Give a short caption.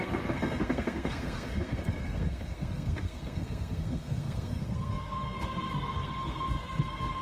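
MBTA Red Line subway train running on its rails with a steady rumble.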